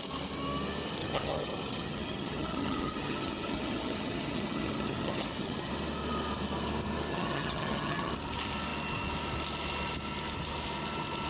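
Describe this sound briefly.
Bobcat E45 mini excavator's diesel engine and hydraulics running steadily to power a brush cutter attachment.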